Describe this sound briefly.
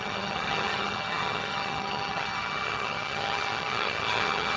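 Andreoni Standard 12 multi-spindle copy-milling machine (pantograph router) running, its cutters milling wooden blocks to a template. It makes a steady whine of several held tones over a constant rushing noise.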